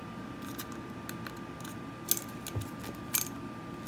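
A lop rabbit biting at a broom handle: a run of small sharp clicks of teeth on the handle, with two louder clicks a little past halfway and about a second later.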